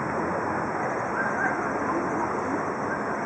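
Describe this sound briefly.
Steady outdoor riverside ambient noise, an even hiss with no distinct engine or voice.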